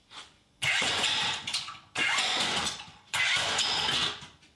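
Combat robot's axe weapon, driven by a pit-bike starter motor through a gear, firing in four loud bursts of about a second each; each starts abruptly and stops, the motor switched by relays and cut by limit switches at the ends of the axe's swing.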